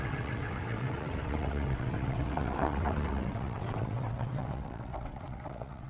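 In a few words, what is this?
diesel engine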